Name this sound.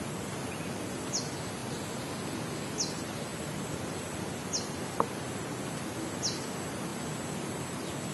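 chirp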